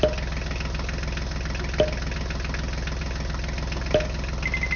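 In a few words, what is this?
tractor engine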